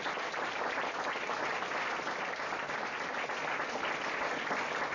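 Audience applause: many people clapping together, dense and steady.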